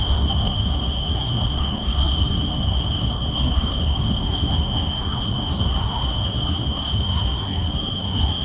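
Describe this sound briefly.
Cicadas droning: one steady, unbroken high-pitched note that holds level throughout.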